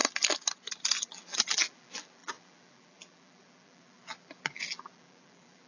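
Foil trading-card pack wrapper crinkling and crackling as it is torn open and pulled off, then a few scattered soft clicks of the cards being handled, with quiet stretches between.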